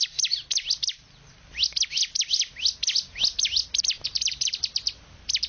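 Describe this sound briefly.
Bar-winged prinia (ciblek) singing.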